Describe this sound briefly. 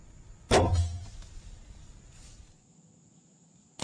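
Mathews V3 compound bow firing.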